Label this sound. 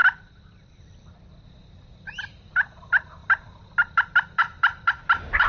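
turkey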